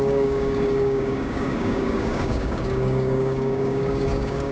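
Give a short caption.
Honda Civic SiR's 1.6-litre four-cylinder VTEC engine driven hard, heard from inside the cabin.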